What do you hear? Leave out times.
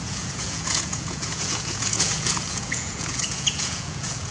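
Outdoor ambience of a steady high hiss, full of frequent short crackles and clicks from macaques moving over dry fallen leaves.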